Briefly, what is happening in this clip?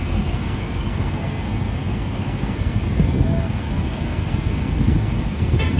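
Heavy diesel engines of mobile cranes running steadily.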